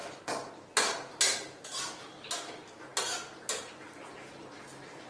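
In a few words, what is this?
wok stirring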